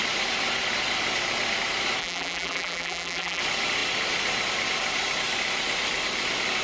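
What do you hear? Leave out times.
Band sawmill running steadily while it saws teak timber.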